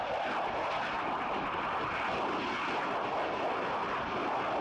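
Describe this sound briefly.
F-16V fighter's Pratt & Whitney F100 turbofan at high power, a loud continuous jet roar as the aircraft climbs.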